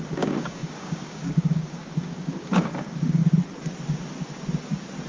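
Small waves lapping and slapping against the hull of a small boat, with soft low thumps throughout and two sharper knocks, about half a second and about three seconds in.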